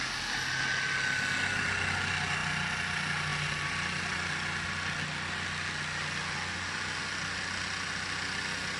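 Electric jigsaw switched on and cutting through a thick wooden plank. Its pitch rises as it starts, then settles a little lower and runs steadily as the blade saws through the wood.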